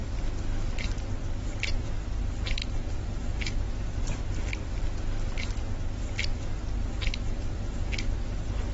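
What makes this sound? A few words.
massage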